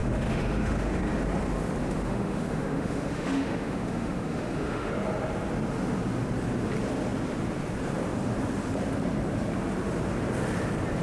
tondatei.de: freiburg, münster - freiburg, münster